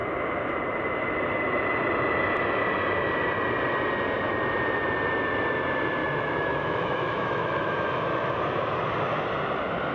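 Airbus A320-family twin-jet airliner on final approach with its landing gear down: a steady jet rumble with a high engine whine that slowly falls in pitch.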